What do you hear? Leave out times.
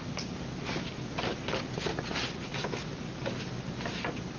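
Scissors snipping through folded construction paper as the leftover edges are trimmed off: a faint, irregular run of short snips mixed with light paper rustling.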